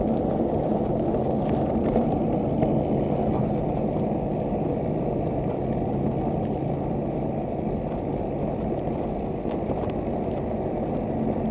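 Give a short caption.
Steady low rumble of wind buffeting the camera microphone on a moving bicycle, with a faint steady hum underneath and a few light clicks.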